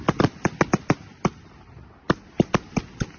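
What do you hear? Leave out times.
Aerial firework shells bursting in quick runs of sharp bangs.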